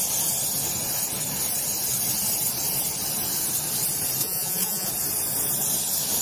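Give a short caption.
Gas torch burning with a steady hiss, its flame held on the cast-iron body of a bent bench rebate plane clamped to a straight steel bar. The metal is being heated soft so that it can be straightened.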